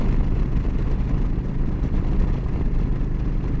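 Wind rushing and buffeting around the rider's helmet at about 70 mph on a Yamaha V-Star 1300, with its V-twin engine droning steadily in fifth gear. The turbulence comes from air spilling over a windshield that is too short for the rider.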